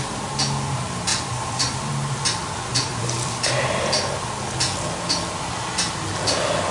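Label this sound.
ticking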